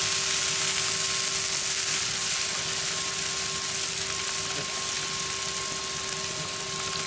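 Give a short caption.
Beef burger patties sizzling on a grill mat over charcoal in a kettle grill.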